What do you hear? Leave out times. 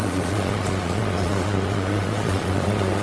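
Steady low hum under an even background of room noise, with no distinct events.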